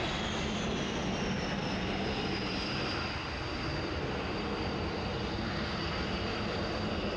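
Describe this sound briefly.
Panavia Tornado's twin RB199 turbofans roaring on an afterburner takeoff, with a heavy deep rumble.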